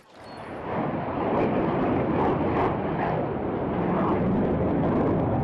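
Jet aircraft flying over the airfield: loud, steady jet engine noise that swells in over about a second after a short sharp click near the start.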